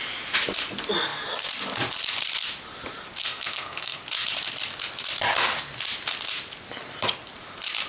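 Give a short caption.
QiYi Thunderclap v1 3x3 speedcube being turned one-handed: quick runs of plastic clicking and clacking as the layers snap round, broken by a few short pauses.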